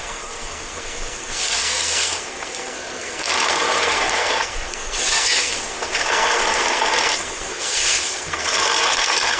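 Timber harvester working felled trees: a run of noisy bursts, each about half a second to a second long and coming every second or so, over the low steady hum of the machine's engine.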